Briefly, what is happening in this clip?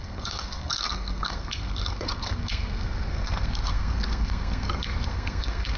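A person chewing a mouthful of rice and sausage eaten by hand.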